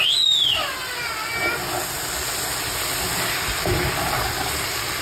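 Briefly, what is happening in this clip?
Onion, capsicum and paneer sizzling as they are stir-fried in a pan, with a spatula stirring them.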